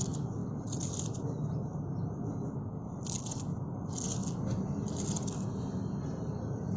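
Small kitchen knife cutting through a bunch of fresh coriander held in the hand, a handful of short, crisp cuts through the stems spaced irregularly about a second apart, over a steady low background hum.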